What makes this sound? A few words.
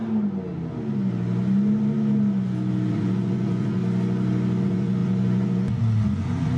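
car engine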